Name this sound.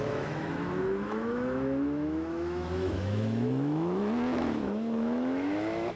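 car engine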